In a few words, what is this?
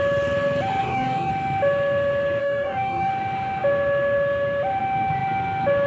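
level crossing alarm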